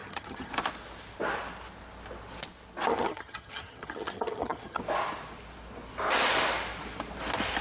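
Plastic plug-in connectors of a Curt T-connector wiring harness being handled and pushed together with the vehicle's factory tail light connectors: several sharp clicks, and a rustle of wires lasting about a second around six seconds in.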